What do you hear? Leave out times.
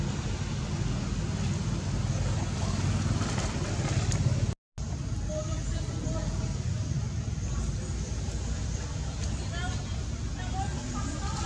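Outdoor background of a steady low traffic rumble with faint, indistinct voices.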